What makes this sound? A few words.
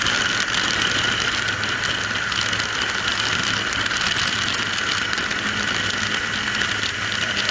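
motorcycle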